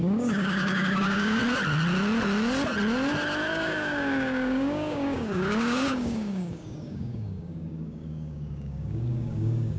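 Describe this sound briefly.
Single-turbo MkIV Toyota Supra engine being revved hard again and again, rising and falling in pitch.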